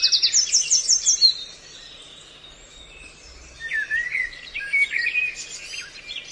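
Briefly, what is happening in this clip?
High chirping calls with quick upward sweeps and rapid trills, coming in three long, closely similar phrases separated by short quiet gaps.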